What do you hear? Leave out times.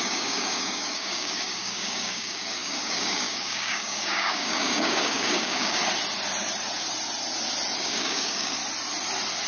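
High-pressure washer jet blasting water onto a concrete floor: a loud, steady hiss of spray.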